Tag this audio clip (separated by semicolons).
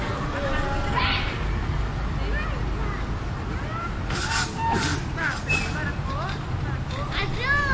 ambiance; atmosphere; kids; play; playground; playing